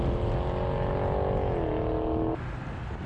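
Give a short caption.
Car engine accelerating hard under wind and road noise.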